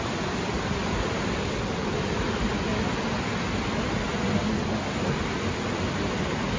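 Steady even rush of water from small waterfall cascades spilling over rock ledges into a pool.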